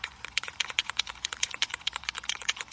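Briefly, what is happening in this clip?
Aerosol spray paint can being shaken hard.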